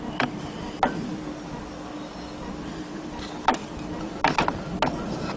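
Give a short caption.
Sharp metal clicks and knocks from a cast-iron Willcox & Gibbs sewing-machine hand-crank wheel being handled and turned.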